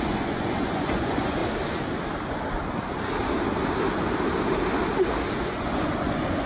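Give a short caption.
Ocean surf washing onto a beach, a steady rushing hiss, with a low rumble of wind on the phone's microphone.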